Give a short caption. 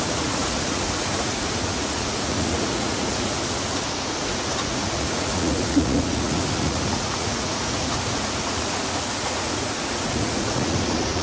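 Thunderstorm: heavy rain falling steadily, with several deep rolls of thunder rumbling through it.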